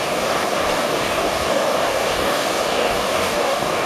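River rapids rushing steadily over rocks, a constant even hiss of fast shallow water.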